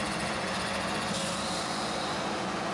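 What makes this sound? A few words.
diesel locomotive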